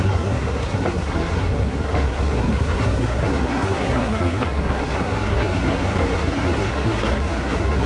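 Freight wagons (tank wagons and wooden goods wagons) of a train rolling past close by: a steady low rumble of steel wheels on the track, with occasional sharp clicks from the wheels and rail joints.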